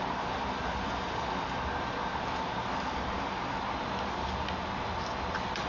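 Steady background hiss and hum, with a couple of light clicks near the end as a metal two-inch soil blocker is pressed into a plastic seedling tray to release soil blocks.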